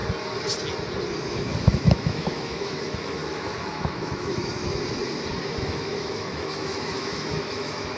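Steady background noise of a large stadium, a low even rumble with a faint hum. A few soft knocks come near the start and about one and a half seconds in.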